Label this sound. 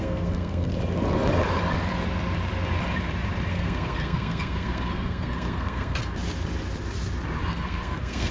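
diesel engine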